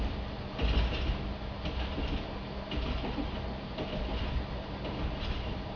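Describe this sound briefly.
NOHAB 100 series diesel railcar running along the line: a steady engine drone with a regular clickety-clack from the wheels over the rail joints.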